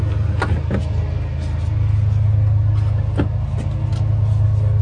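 MasterCraft MCX 350 V8 inboard engine idling steadily, drawing its cooling water from a hose-fed bucket. A few light knocks sound over it.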